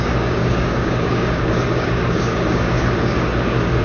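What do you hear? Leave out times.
Steady low machine hum over a constant hiss, like a running fan or household appliance, with a few faint brief rustles.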